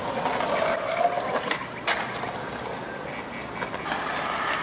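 Skateboard wheels rolling on concrete, with sharp board clacks at the start and about two seconds in, under faint background voices.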